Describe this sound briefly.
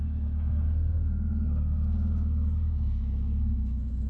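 Two race cars at full throttle, a turbocharged all-wheel-drive Honda Civic and a Mitsubishi Lancer Evolution, pulling away.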